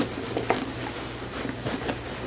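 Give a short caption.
Soft fabric rustling and light handling knocks as folded burp cloths are pushed into the side pocket of a fabric diaper bag.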